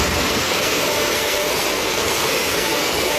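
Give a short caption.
Steady rushing noise of an artificial waterfall spilling into a pool.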